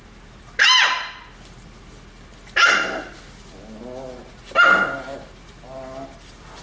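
Beagle puppy barking: three high-pitched barks about two seconds apart, with softer, lower sounds between them.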